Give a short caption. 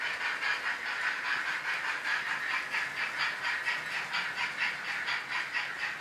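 OO gauge model trains running on the layout's track.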